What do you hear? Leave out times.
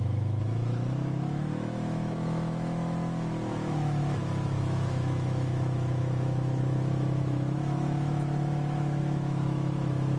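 A Polaris RZR Trail side-by-side's twin-cylinder engine running as it drives.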